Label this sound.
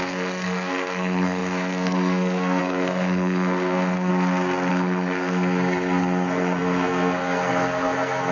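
blimp engine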